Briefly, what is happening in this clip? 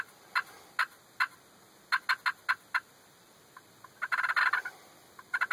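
A turkey call working out hen-turkey yelps. It gives two single notes.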